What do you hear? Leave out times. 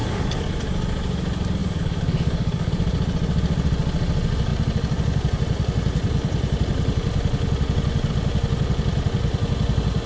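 Zontes X1 350's liquid-cooled single-cylinder engine running under way.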